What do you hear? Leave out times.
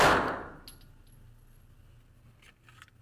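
Pistol shots echoing down an indoor concrete firing range.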